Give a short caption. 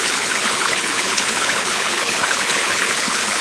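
Steady rush of a forest stream and small waterfall.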